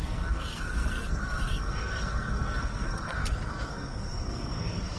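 A bird calls once in a long, warbling, wavering note lasting about three seconds, over a steady low rumble.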